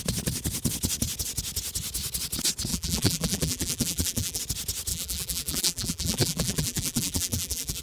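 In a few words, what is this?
paintbrush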